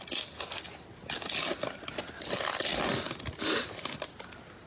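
Plastic wrapper of a Prizm baseball cello pack being torn open and crinkled by hand, in several noisy bursts of tearing and crinkling, the loudest about two and a half to three seconds in.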